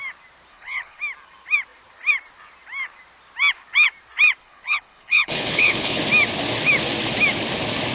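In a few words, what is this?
stream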